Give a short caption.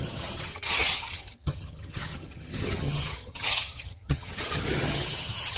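Dry coop bedding of wood shavings, straw and shredded paper rustling and crunching close to the microphone in irregular bursts, with a few sharp clicks.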